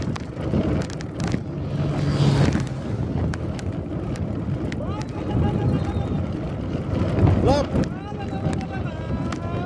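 Wind rushing over the microphone of a bicycle moving fast along a road, over a steady hiss of tyre and road noise. A brief voice is heard about seven seconds in.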